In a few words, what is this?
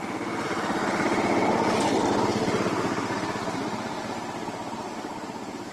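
small engine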